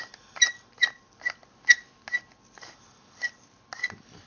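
Wooden pepper mill being twisted to grind pepper, giving a short squeaky click with each turn, about two a second, thinning out to a few scattered clicks in the last two seconds.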